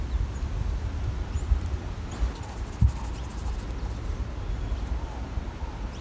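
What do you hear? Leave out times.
Outdoor forest ambience.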